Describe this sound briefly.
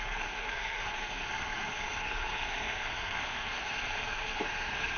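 Diced chicken sizzling steadily in oil in a skillet, with a utensil stirring the pieces and light knocks against the pan now and then.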